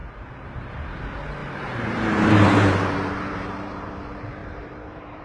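A car passing close by and driving off down the road: tyre and engine noise swells to a peak about halfway through, then fades away.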